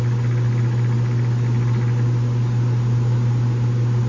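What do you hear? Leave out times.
A steady low hum at one unchanging pitch, with a faint hiss above it.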